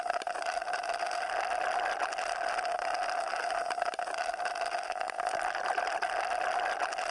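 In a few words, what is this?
slurping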